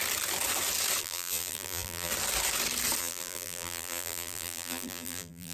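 Paper packaging rustling and crinkling in quick irregular crackles as a pair of slides is unwrapped by hand, easing off near the end.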